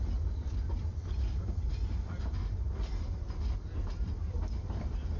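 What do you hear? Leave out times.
Narrow-gauge steam train running.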